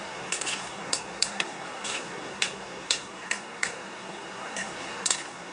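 A steel spoon clinking and scraping against the rim of a steel plate as it presses a soft besan and potato mixture into shape: irregular light clicks, about a dozen, over a faint steady hum.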